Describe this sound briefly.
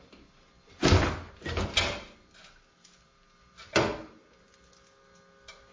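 ATV's rear plastic bracket and body panel being wrestled loose by hand.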